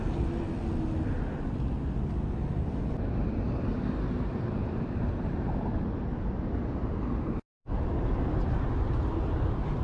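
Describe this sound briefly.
Steady traffic and wind noise on a camera riding a road bicycle beside a busy street.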